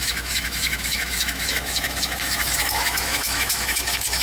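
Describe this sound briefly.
Thin wooden stick stirring paint in a small cup, scraping and ticking rapidly against the cup's sides and bottom.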